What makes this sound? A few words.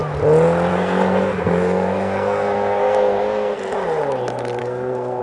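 rally car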